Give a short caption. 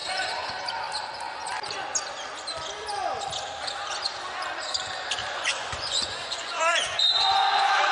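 Live court sound of an indoor basketball game: a basketball bouncing on the hardwood floor, with repeated sharp knocks over shouting voices and hall noise.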